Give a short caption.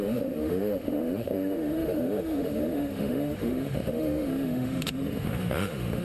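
Dirt bike engine heard close from the rider's helmet, revving up and easing off again and again as it rides a rough woodland trail, its pitch rising and falling constantly.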